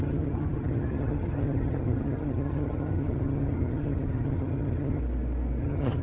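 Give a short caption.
Excavator's diesel engine running steadily while it grades dirt, a constant low drone.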